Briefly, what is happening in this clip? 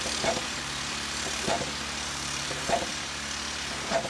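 Rock drill working into a cliff face.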